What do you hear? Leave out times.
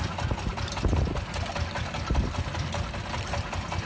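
Small fishing boat's engine idling with a steady low rumble.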